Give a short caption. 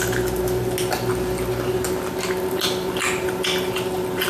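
Close-up eating sounds of fried chicken wings: wet chewing and lip smacks, with scattered short sharp clicks as the meat is pulled apart by hand and bitten, over a steady faint hum.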